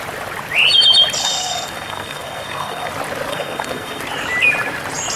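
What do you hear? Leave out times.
A drink poured from a glass jug into drinking glasses, a faint steady trickle.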